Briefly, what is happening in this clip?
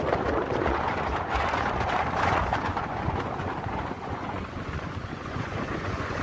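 Wind rushing over the microphone of a moving vehicle, mixed with road and traffic noise.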